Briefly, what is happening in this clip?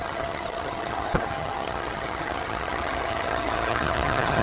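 A motor vehicle's engine running with a steady hum amid street noise.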